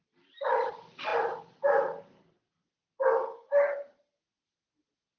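A dog barking five times: three barks in quick succession, a short pause, then two more.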